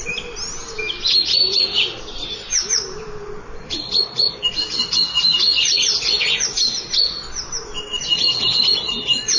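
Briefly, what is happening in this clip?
Songbirds singing.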